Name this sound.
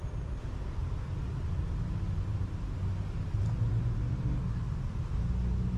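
engine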